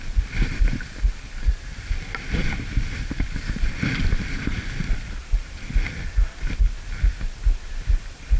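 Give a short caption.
Skis running over a snowy path, heard through the camera as a muffled, irregular low thumping and rumble.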